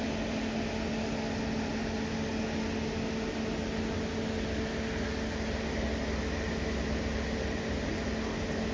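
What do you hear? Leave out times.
A steady mechanical hum with a constant low drone and a fainter higher tone, unchanging throughout.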